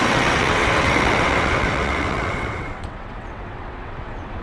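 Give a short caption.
Melbourne suburban electric train passing close by.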